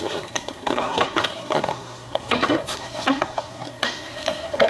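Plastic housing of a Verizon 4G LTE home-internet gateway clicking, knocking and scraping in irregular bursts as its outer case is slid and worked off by hand, sticking partway where tape inside catches on a button.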